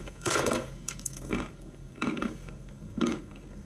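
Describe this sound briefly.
Close-miked biting and chewing of chalk spread with clay paste: sharp, irregular crunches one after another.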